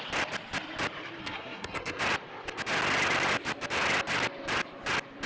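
Jet noise from L-39 Albatros jets flying overhead, a rushing roar that swells in the middle with a faint tone slowly falling. Broken throughout by a rapid, irregular run of sharp crackling pops.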